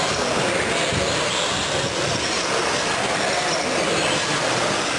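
Electric 1/10-scale short-course RC trucks racing on an indoor dirt track: a steady wash of motor whine and tyre noise, with faint high whines over it.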